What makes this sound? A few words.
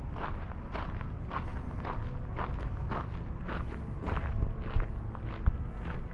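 footsteps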